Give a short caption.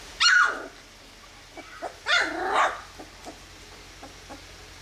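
Two-week-old Labrador Retriever puppy crying.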